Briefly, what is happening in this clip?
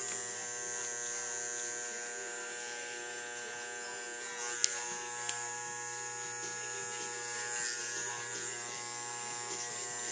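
Andis Master magnetic-motor hair clippers buzzing steadily while cutting close along the back of the neck, blending out a taper line.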